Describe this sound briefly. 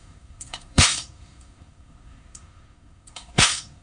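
Toy cap revolver firing ring caps.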